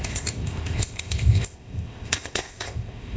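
Metal pipe tool scraping inside a tobacco pipe's bowl, chipping out a lump of hard carbon cake: a run of small scratches and clicks, with a few sharper metallic ticks near two and a half seconds in.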